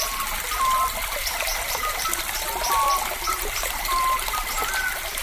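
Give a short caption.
Steady trickle of running water, with small birds chirping now and then.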